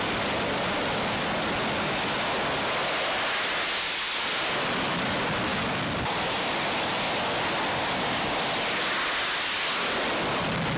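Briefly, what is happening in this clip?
Jet fighter engines at high power on a carrier flight deck: a steady, full-range rushing noise with no distinct tones, shifting in tone abruptly several times.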